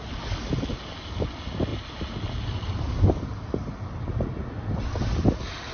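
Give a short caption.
A car on the road.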